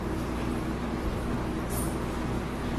Sound effects > Objects / House appliances
Recording of the local laundromat as people wash clothes and dry them in washers and dryers. some scuffels, rummaging through clothes , vents, ticking, beeping, machines, and distant bangs and thuds. Money machine dispensing change in background. Recorded with Tascam DR-05 field recorder and processed lightly with Reaper.